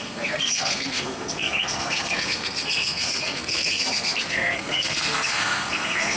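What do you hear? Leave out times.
Several birds chirping busily, with quick runs of high notes overlapping one another throughout.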